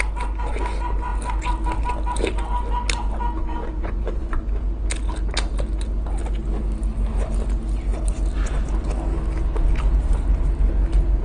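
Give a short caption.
Close mouth sounds of a person biting and chewing grilled sausage: soft wet clicks and smacks scattered through the chewing.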